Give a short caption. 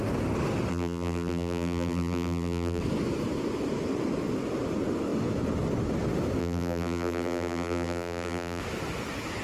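Ocean surf breaking and washing up a sandy beach.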